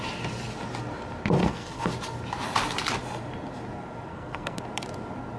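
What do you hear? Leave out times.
Paper planner inserts being handled and set down on a wooden table: soft paper rustling with a few light taps.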